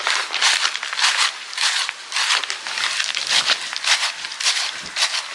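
Hand scoop stirring and scraping through granular potting soil in a plastic pot, a quick, irregular run of gritty crunching scrapes.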